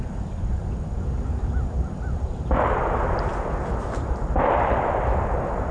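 Two shotgun shots about two seconds apart, not loud, each followed by a long rolling echo that fades slowly.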